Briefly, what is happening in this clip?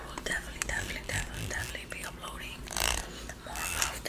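Fingernails tapping and scratching on a Versace Eau Fraîche perfume bottle, in quick, dense clicks.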